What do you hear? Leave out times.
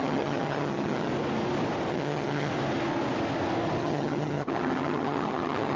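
A field of dirt-track racing trucks running at speed, their engines making a loud, steady, dense roar as the pack goes around the oval.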